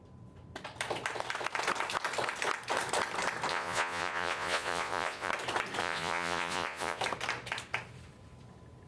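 Audience applauding, starting about half a second in and stopping near the end, over a faint steady room hum.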